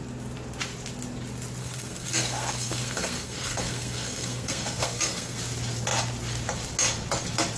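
A metal spatula stirs urad dal and dried red chillies as they roast in an iron kadai. The scrapes and clicks are irregular and start about one and a half seconds in, over a light sizzle from the little oil in the pan.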